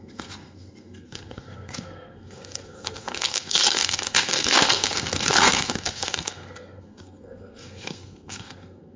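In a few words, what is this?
card pack wrapper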